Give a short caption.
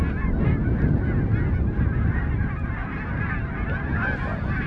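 A large flock of geese flying overhead, a dense continuous chorus of many overlapping honks and calls.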